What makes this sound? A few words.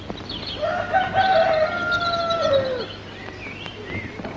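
rooster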